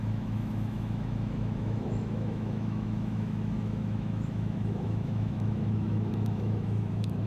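A steady low machine hum with a slight even pulse, the sound of a motor running.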